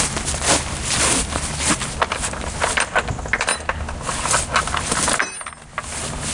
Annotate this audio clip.
furtka2,2020hawick
I recorded this while searching for farm sounds. On the recording you can hear footsteps in the grass, then the opening of the latch in the gate to the field and then further steps. This short recording was made during a sound search in the Scotish Border area of Scotland. I recorded on the Zoom H5 handy recorder, I used Superlux headphones. Sound recording on SanDisk ultra 32Gb card. Enjoy and have a great time for everyone. Best regards :)